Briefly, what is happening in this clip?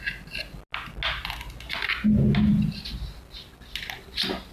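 Clicks, scrapes and light knocks of hands working on a cordless drill body, fitting clip leads onto its deep-set battery terminals.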